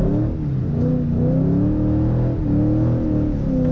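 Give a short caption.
Ford Mustang GT's 3-valve 4.6 L V8, heard from inside the cabin.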